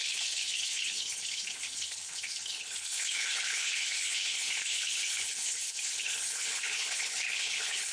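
Eggplant slices sizzling and crackling as they shallow-fry in hot oil in a kadai, a steady frying hiss that is loudest right at the start.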